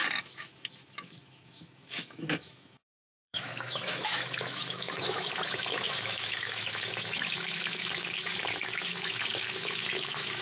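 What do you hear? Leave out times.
Fish pieces deep-frying in hot ghee in a karahi.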